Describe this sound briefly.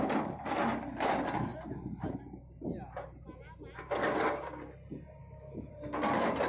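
Hitachi 110 MF excavator's diesel engine running with a steady low hum while the machine works, with a person talking in short bursts over it.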